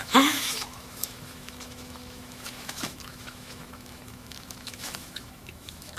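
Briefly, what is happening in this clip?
Crusty baguette sandwich bitten into and chewed.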